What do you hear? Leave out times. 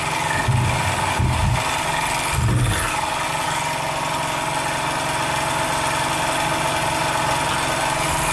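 Wilesco D20 toy steam engine running steadily under steam.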